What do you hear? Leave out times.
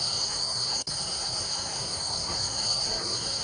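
Steady high-pitched chorus of forest insects, with a few short snaps over it.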